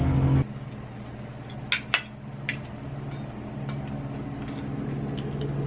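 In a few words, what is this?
hum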